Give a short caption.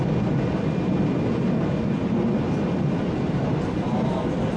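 Seoul Subway Line 1 electric commuter train running: a steady, loud rumble of wheels on rail with a faint steady hum underneath.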